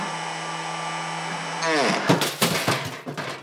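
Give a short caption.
Bosch 1617 router motor, used as the spindle of a DIY CNC router, running steadily at speed.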